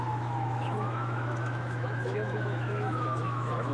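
A siren wailing: its pitch slides down, climbs again about a second in, and falls once more near the end, over a steady low hum.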